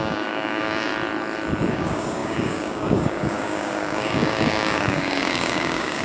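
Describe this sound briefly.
Radio-controlled model airplanes heard across a run of short clips: steady propeller and motor noise from models in flight and taxiing on grass.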